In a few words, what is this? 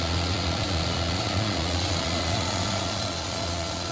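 table saw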